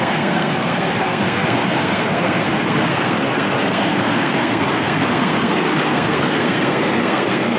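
Steady rushing of a shallow rocky stream tumbling over rock ledges at a small waterfall.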